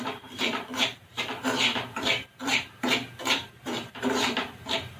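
A spatula stirring and scraping coarse salt in a kadhai, a regular run of gritty rasping strokes a little over two a second. The salt is being heated on full flame, for roasting peanuts in it.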